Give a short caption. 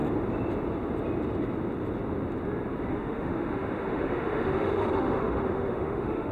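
A train running along an elevated railway line.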